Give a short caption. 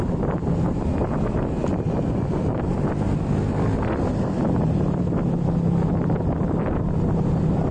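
Yamaha motor scooter riding along in traffic: its small engine running steadily under way, with wind noise on the microphone and other motorcycles and cars around.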